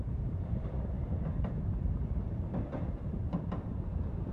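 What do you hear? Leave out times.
Railroad speeder (motorized track inspection car) running along the rails: a steady engine rumble with sharp clicks, often in close pairs, as its wheels cross the rail joints.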